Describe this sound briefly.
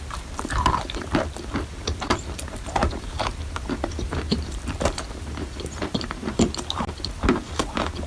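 Close-up biting and chewing of a piece of chalk coated in brown clay paste.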